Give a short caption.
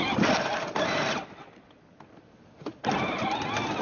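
John Deere Gator children's ride-on toy's electric drive motors and gearbox whining as it drives.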